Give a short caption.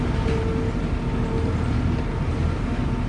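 Škoda 14Tr08/6 trolleybus under way, heard from inside the cab: the electric traction drive gives a few steady whining tones over an even rumble of tyres and road.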